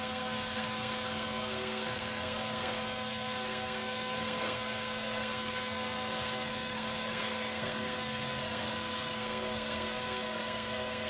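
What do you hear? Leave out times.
Steady electrical hum with an even hiss underneath, unchanging throughout.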